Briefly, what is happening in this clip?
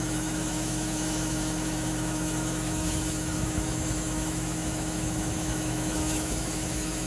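PT-130 band sawmill running steadily, its band blade cutting lengthwise through a large log.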